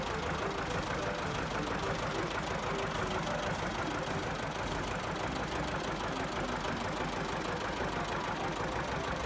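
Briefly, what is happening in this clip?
John Deere 70 Diesel tractor's two-cylinder diesel engine idling steadily and evenly.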